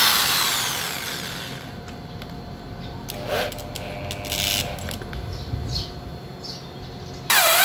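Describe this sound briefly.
Corded electric drill drilling into wooden strips in several bursts, the motor whine rising in pitch as the trigger is squeezed and falling away as it is released, with short pauses between holes.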